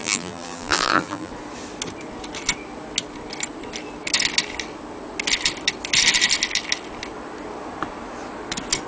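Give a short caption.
Vintage brass longcase clock movement being handled: irregular metallic clicks and clinks of its gears and parts.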